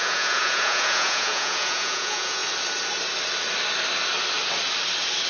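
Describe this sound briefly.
Steady hiss from a Bridgeport Torq-Cut TC4G CNC vertical machining centre while its axes home after start-up.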